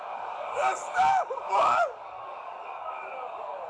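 Men shouting and whooping in celebration, three loud shouts in the first half, over the steady noise of a large stadium crowd.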